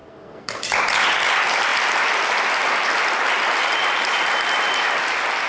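Audience applauding: many hands clapping, breaking out about half a second in and holding steady.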